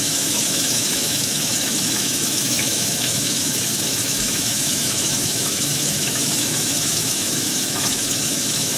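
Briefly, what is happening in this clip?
Chicken karaage deep-frying in a pot of oil: a steady sizzle.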